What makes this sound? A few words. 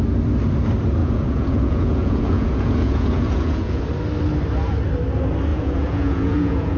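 race car engine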